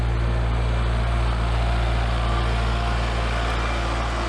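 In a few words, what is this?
tractor engine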